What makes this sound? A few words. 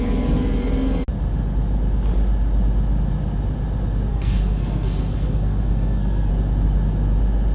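electric train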